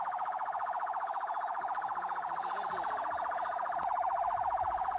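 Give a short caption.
Sirens of several police patrol cars sounding at once, their wailing tones overlapping into a continuous wavering chorus.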